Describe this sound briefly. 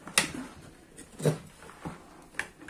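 Scattered light clicks and knocks of a water purifier's circuit board and its wiring being turned over and handled on a wooden workbench.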